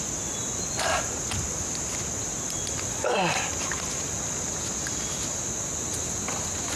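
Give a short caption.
Steady high-pitched drone of insects in the forest, likely crickets.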